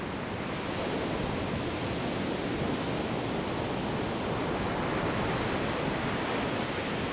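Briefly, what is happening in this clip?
Ocean surf breaking and washing up on a sandy beach.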